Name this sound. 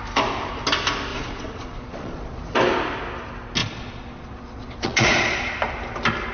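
wiring harness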